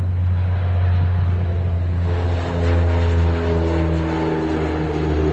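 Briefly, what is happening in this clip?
De Havilland Canada DHC-8-102 Dash 8 turboprop taking off at full power: a deep propeller drone with a high turbine whine.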